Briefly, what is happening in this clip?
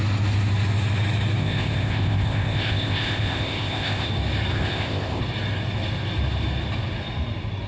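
A locomotive-hauled Mugunghwa-ho passenger train passing on the line below, with a steady low rumble and rolling noise.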